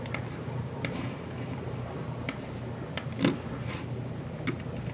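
A handful of faint, scattered clicks from a computer keyboard and mouse, a second or so apart, over a quiet room.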